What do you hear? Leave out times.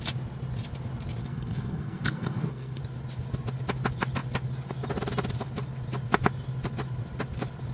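Kitchen food-prep handling: scattered light clicks and taps of utensils, a steel bowl and spice containers, in small clusters, over a steady low hum.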